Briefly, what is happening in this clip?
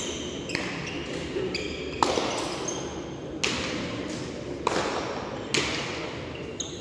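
Hard pelota ball cracking off the frontón wall.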